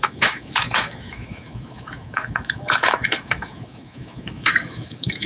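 Plastic and metal parts of a keyless RV door lock being handled, giving scattered light clicks and taps.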